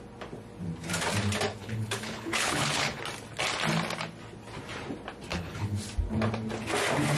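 Rustling and clatter of frozen food packages being handled, in a run of short, irregular bursts.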